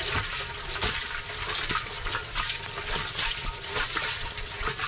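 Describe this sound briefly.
Water and wet laundry sloshing and splashing in a washing machine's stainless steel drum as it tumbles during the wash, heard from inside the drum.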